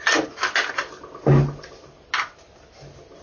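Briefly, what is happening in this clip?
Plastic housing parts of a Makita cordless multi-tool clicking, knocking and clattering as the tool is pulled apart by hand and pieces are set down on a wooden table. Irregular sharp knocks.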